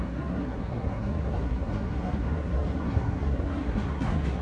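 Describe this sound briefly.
New York City Subway J train running on the elevated line, heard from inside the car.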